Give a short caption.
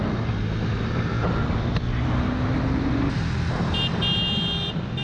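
Motorcycle engine under way, its pitch rising through the gears several times as it accelerates, over steady wind and road noise.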